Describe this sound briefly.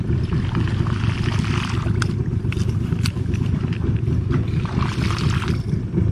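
Small boat's engine running steadily with a low rumble as the boat moves along, with swells of hiss and a few sharp clicks over it.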